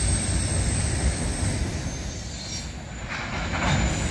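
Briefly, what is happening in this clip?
A freight train of tank cars and hoppers rolling past, with a steady rumble of wheels on rail and intermittent wheel screeching.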